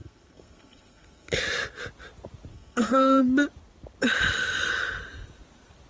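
A woman crying during an emotional breakdown. She draws a breath, lets out a short pitched sob about three seconds in, then gives a long breathy exhale.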